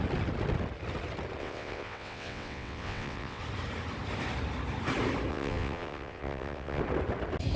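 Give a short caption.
Express passenger train running on the rails: a steady rumble with the clatter of wheels over the track. The sound changes abruptly a few times.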